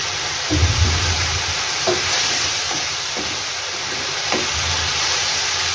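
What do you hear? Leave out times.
Tomato and ginger paste sizzling steadily in hot mustard oil in a nonstick frying pan as it is stirred with a spatula.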